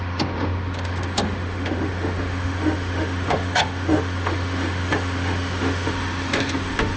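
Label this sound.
wrench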